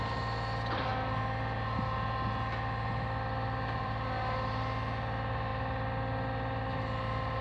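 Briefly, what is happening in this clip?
Brick delivery lorry's diesel engine running steadily to power its truck-mounted crane.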